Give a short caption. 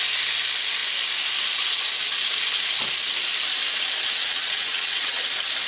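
Flour-dredged grey snapper steak deep-frying in hot oil in a skillet: a steady, even sizzle.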